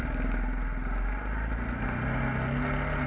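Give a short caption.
Engine of a small handlebar-steered off-road vehicle being ridden over a rough dirt track.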